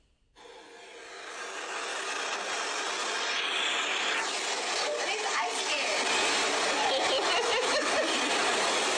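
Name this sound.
noise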